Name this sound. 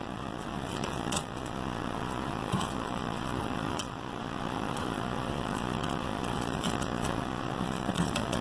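handling clicks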